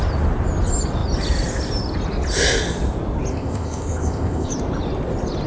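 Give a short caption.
Aeroplane passing overhead.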